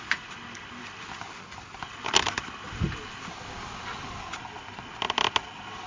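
A cat moving along a cluttered shelf among plastic bags: faint scattered rustles and light clicks, with a louder crackle about two seconds in and a quick run of small clicks near six seconds.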